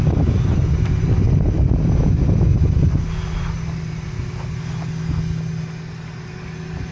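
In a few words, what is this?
tractor engine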